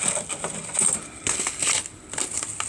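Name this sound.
seed packet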